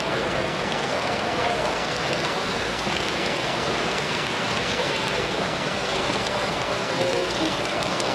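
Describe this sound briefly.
Model train cars rolling steadily past on the layout track, a continuous rumble and clatter of wheels, over the chatter of a crowded exhibition hall.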